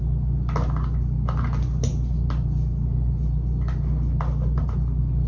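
Light, irregular clicks and taps, about seven in all, as fingers and long nails pick chopped onions out of a plastic food container and drop them into a pot, over a steady low hum.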